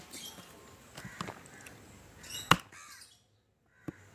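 Crows cawing while a large knife chops green stalks on a wooden board, with a sharp knock of the blade hitting the board a little past the middle and a smaller one near the end. The sound drops out completely for about half a second between them.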